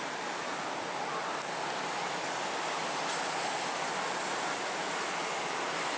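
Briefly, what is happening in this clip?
City bus running and pulling away, over steady traffic noise.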